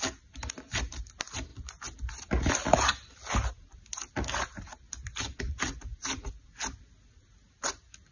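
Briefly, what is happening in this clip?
Hands squishing, folding and poking a thick slime with makeup and clay mixed into it. A dense run of sticky crackles and pops comes first.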